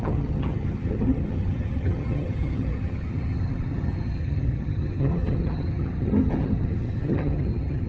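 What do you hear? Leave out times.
Heavy diesel cargo trucks driving slowly off a ferry ramp.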